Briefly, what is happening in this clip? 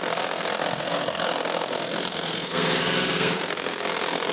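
DeWalt electric demolition hammer chiselling into a concrete floor, hammering continuously.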